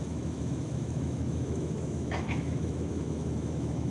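Pop-up MP rotator sprinkler head spraying its multiple rotating streams of water, a steady hiss over a steady low rumble. Its nozzle has just been cleared of a small rock clog.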